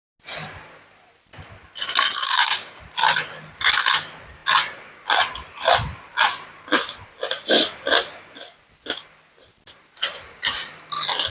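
Close-up chewing of crunchy fried salted fish: crisp crunches, a dense run early on, then about two a second, then a pause and a short final run near the end.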